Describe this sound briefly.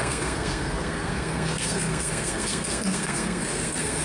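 A wire whisk beating thick coconut macaroon batter in a bowl: soft wet squishing with scattered light clicks as the whisk knocks the bowl.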